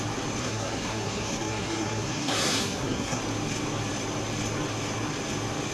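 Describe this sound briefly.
Commercial strip-cut paper shredder running with a steady motor hum.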